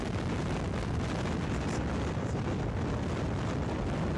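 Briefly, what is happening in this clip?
Strong mountain wind blasting across the microphone: a loud, steady roar of wind noise with no let-up.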